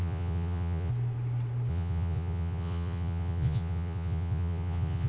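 Steady low electrical hum, unchanging, with a few faint, short clicks scattered through it.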